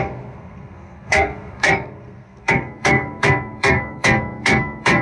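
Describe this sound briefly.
Hammer blows on a steel steering knuckle, striking around the lower ball joint stud to break its tapered seat loose.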